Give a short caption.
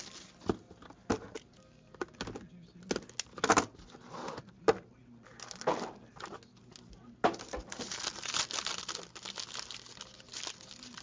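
Plastic and foil trading-card pack wrappers crinkling and tearing as a hockey card box is unpacked and a foil pack is opened by hand, with scattered clicks and taps of cardboard being handled.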